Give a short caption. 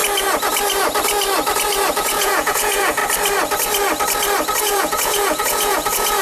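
Bobcat S590's Doosan D24 four-cylinder diesel being cranked by its starter through a bump-start switch, with the glow plugs out and the injectors not firing, so it turns over without starting.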